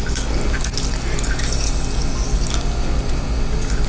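A lemon half squeezed by hand through a small strainer, the juice dripping with faint scattered ticks and small clicks, over a steady low hum.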